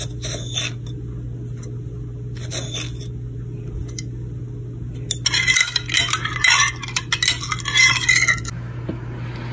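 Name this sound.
packaging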